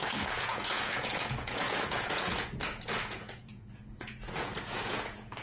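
Plastic snack bag of animal crackers crinkling as it is handled and opened, in two spells of dense crackle with a short pause between them.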